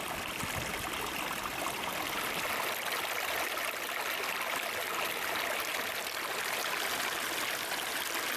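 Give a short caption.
Water of a pondless waterfall splashing and trickling over stones in a steady rush.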